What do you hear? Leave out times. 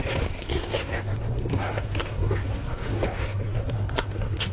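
Close-miked eating sounds of braised beef ribs: wet biting, meat torn from the bone and chewing, many quick smacks and clicks, over a steady low hum.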